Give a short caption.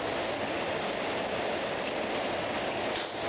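Steady hiss of a heavy rain downpour.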